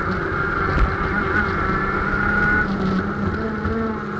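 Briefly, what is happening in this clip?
KZ shifter kart's 125cc two-stroke engine running hard at high revs, heard on board.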